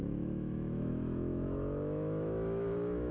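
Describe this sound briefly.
Ducati Panigale V2's 955 cc V-twin, breathing through a twin-outlet MIVV exhaust with no dB killer, accelerating hard. The engine note climbs steadily.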